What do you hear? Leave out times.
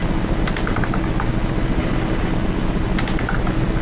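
Computer keyboard keystrokes in short bursts of a few quick taps each, three or four bursts in all, as a number is typed into a field. A faint steady electrical hum runs underneath.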